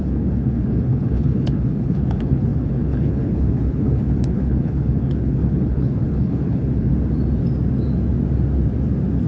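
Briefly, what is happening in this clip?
Steady cabin noise of an Embraer E195-E2 airliner in flight: a broad rumble of airflow and its Pratt & Whitney PW1900G geared turbofan engines.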